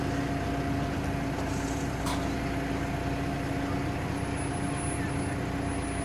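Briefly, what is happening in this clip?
Telehandler's diesel engine running steadily, a constant humming tone over a low rumble.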